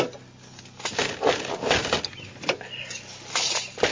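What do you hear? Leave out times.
Breaker bar and socket turning the square-headed bolt of a helical earth anchor by half turns, winding the tie-down strap tight: a string of irregular metallic clicks, knocks and scrapes, with gravel crunching under the work.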